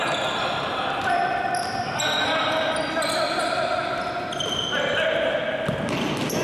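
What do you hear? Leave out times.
Indoor basketball game sounds in a gymnasium: a basketball bouncing on the court and players and bench voices talking and calling out throughout.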